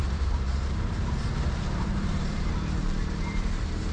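Cabin noise inside a Toyota van driving in heavy rain: a steady low engine and road drone under an even hiss of rain on the body and windshield.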